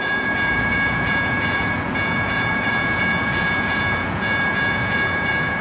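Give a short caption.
Grade-crossing warning bell at a light-rail crossing sounding without pause in a steady repeating pattern.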